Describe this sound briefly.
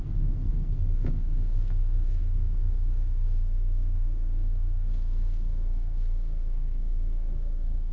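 Peugeot 206 on the move.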